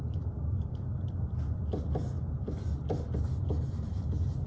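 Dry-erase marker writing on a whiteboard: a run of short, irregular marker strokes over a steady low room hum.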